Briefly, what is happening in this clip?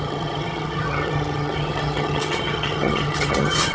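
Ceramic wall-hung toilet bowl knocking and clinking as it is set down on the floor and shifted against the wall and its waste pipe.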